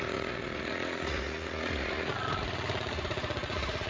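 Motorcycle engine running on a rough dirt track. About two seconds in, the sound turns louder, with a fast, choppy pulsing.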